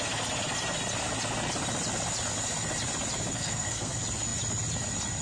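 Mil Mi-8-type twin-turbine helicopter coming in low to land, its main rotor and engines running loudly and steadily, with a thin high whine over the rotor noise.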